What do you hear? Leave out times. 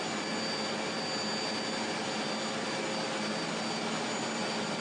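Olive-processing machinery running: the olive hopper and cleated elevator conveyor feeding the press, giving a loud, steady whirring hum with several steady whines on top.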